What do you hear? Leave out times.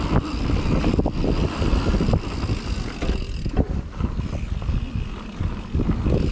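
Mountain bike ridden over a dirt trail: a steady rumble of tyres on dirt with wind buffeting the camera's microphone, broken by frequent short knocks and rattles from the bike over bumps.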